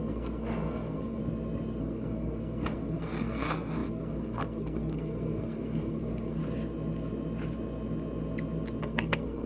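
A dog licking and nibbling at its paw and fur, short wet rustling sounds every second or so, with a few sharp clicks near the end, over a steady low hum.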